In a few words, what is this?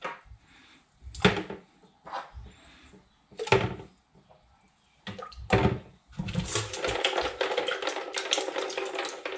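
water tap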